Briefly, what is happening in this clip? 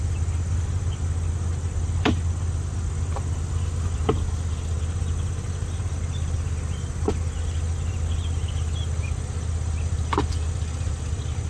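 Plastic hive lid and wooden hive box knocked together as a swarm of honeybees is tapped off the lid into the box.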